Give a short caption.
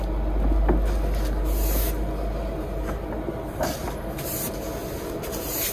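Pages of a large old dictionary being turned by a gloved hand: several dry paper rustles and flips as the leaves are leafed through, over a low steady hum.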